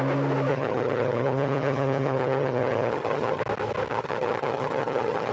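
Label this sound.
jeep engine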